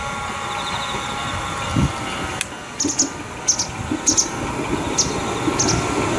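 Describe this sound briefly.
Izuhakone Railway 1300-series electric train approaching along the track, its running sound on the rails slowly growing louder.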